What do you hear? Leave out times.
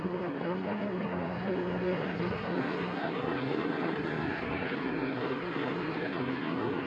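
Cub Cadet ZTS1 zero-turn mower's engine running under load while mowing tall grass and weeds.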